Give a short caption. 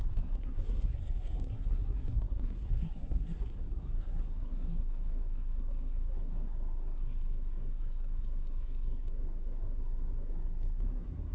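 Car engine and road noise while driving: a steady low rumble.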